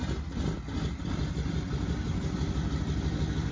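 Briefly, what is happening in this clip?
A B-17G Flying Fortress's Wright R-1820 Cyclone radial engine starting.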